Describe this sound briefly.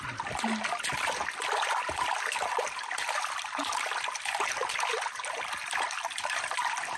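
Shallow creek trickling over rocks, with small splashes from a toddler's feet and hands slapping and paddling in the water.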